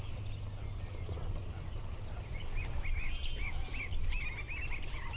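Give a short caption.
A mixed flock of wetland waterbirds calling: many short calls repeated over and over through the first two-thirds.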